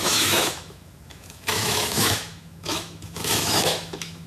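Box cutter slicing through the packing tape on a cardboard shipping box, in about four short scraping strokes, with one sharp click near the end.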